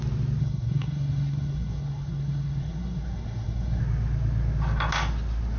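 Steady low hum that grows a little louder, with a faint tick about half a second in and one sharp click about four and a half seconds in as a small circuit board is handled and turned over in gloved fingers.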